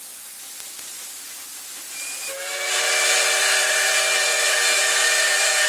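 Mikado steam locomotive's whistle blowing a long, steady chord of several notes together with a hiss of steam. It starts about two seconds in, is loud within half a second and is held. Before it there is only a quiet, steady noise.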